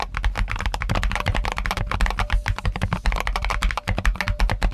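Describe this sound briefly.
Fast, continuous typing on a 60% mechanical keyboard with a plastic plate, a dense run of keystroke clacks. The switches have lubed springs but dry leaf springs, which leave a high-pitched metallic ping under the keystrokes.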